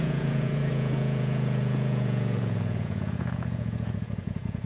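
Side-by-side UTV engine running, its pitch falling slowly over the first few seconds as it slows, then settling into a quick, even, pulsing idle.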